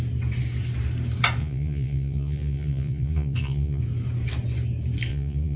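Steady low hum of a bathroom ventilation fan, with a few faint short rustles as hands move through the hair.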